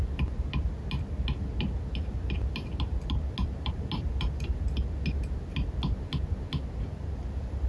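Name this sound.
tweezers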